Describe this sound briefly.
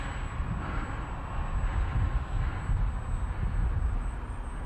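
Brushless electric motor and propeller of a foam RC plane running up to launch power.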